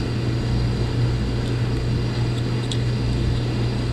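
Steady low hum over a faint even hiss, with one faint click about three seconds in.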